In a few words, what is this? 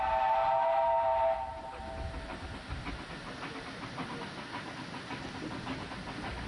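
steam whistle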